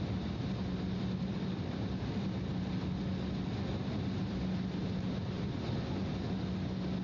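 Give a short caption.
Cabin noise inside an Embraer E190 airliner taxiing. Its two GE CF34 turbofan engines run at taxi thrust, a steady dense rumble with a constant low hum.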